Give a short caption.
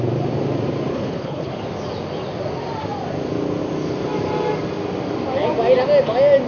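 Street traffic noise: vehicle engines running and a horn tooting.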